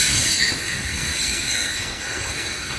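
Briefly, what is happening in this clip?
Freight train of tank cars rolling past, wheels on the rails giving a steady low rumble.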